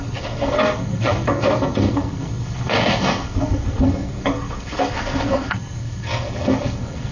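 A paintbrush dabbing and rubbing on watercolour paper in short, irregular strokes, with a few small sharp clicks among them.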